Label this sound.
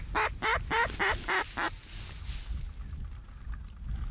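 duck call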